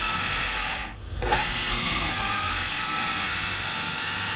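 KitchenAid food processor motor and blade running while chopping cooked brisket, with a steady whine that slowly sags in pitch under the load of the meat. It cuts out briefly about a second in, then starts again, as it is pulsed.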